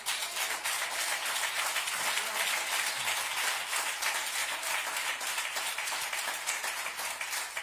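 Congregation applauding, with many hands clapping together, dying down near the end.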